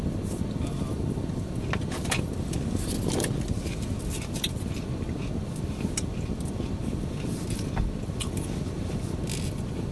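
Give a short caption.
Steady low rumble of a car idling, heard from inside the cabin, with a scattering of small clicks and crinkles from handling food and a sauce cup.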